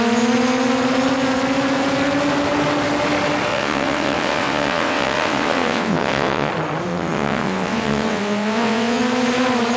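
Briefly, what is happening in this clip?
DJI Mavic quadcopter's motors and propellers whining loudly at close range, picked up by a camera mounted on top of the drone.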